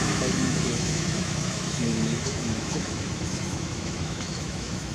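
Motorbike engine and road noise, a steady rumbling hiss that slowly fades as the bike moves away.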